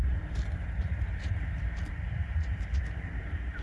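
Katahdin sheep and lambs grazing close by, tearing and chewing grass: irregular crisp clicks over a low steady rumble.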